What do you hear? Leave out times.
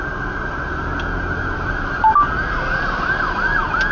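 Several emergency-vehicle sirens sounding at once, overlapping slow wails.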